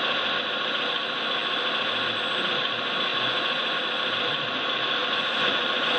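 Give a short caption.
Steady mechanical whirring of radio-controlled model construction machines and a model timber truck working, with a thin high whine above it.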